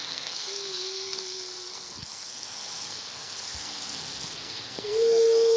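Postwar Lionel 2065 4-6-4 model steam locomotive running with its cars on the track: a steady electric-motor hum and the hiss of wheels on rails, getting louder about four and a half seconds in as the train comes round past again.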